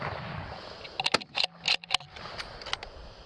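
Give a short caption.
Gunshots fired repeatedly at feral pigs, many sharp cracks, several in quick succession, with a loud rushing noise between them.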